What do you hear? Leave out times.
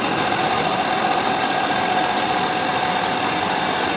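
A flywheel face being resurfaced on a lathe, with a belt-driven grinding wheel running against the spinning flywheel. It makes a steady grinding hiss over the hum and whine of the motors.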